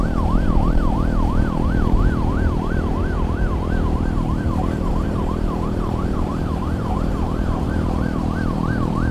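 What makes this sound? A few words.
siren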